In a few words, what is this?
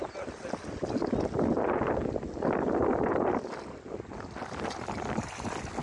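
wind noise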